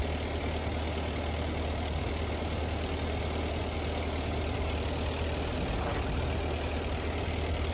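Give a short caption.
Heavy diesel engine running steadily with a deep, even hum.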